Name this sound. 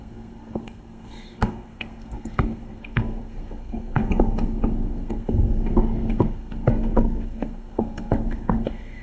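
computer clicks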